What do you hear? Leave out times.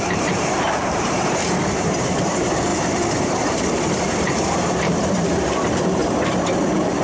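Steam-hauled narrow-gauge passenger train running on a curving line, heard from an open carriage window: a steady rumble and clatter of the coaches' wheels on the rails, with wheel squeal on the curves.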